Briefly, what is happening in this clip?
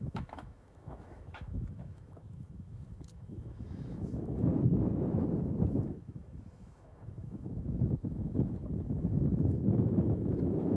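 Wind buffeting the microphone in uneven gusts, with brief lulls.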